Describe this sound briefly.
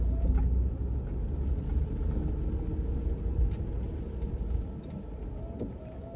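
Street traffic on a wet road.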